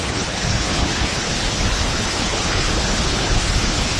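Strong wind of an approaching thunderstorm blowing steadily, a continuous rushing with uneven low rumbles of wind buffeting the microphone.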